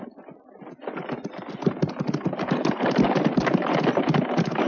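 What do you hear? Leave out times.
Horse-drawn carriage on the move: hooves clip-clopping in a dense clatter.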